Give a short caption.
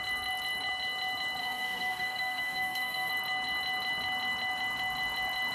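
Dutch level-crossing bells ringing rapidly and steadily, warning that the barriers are closing for a train.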